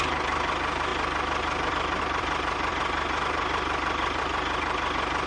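Tractor engine idling steadily with a fast, even chugging.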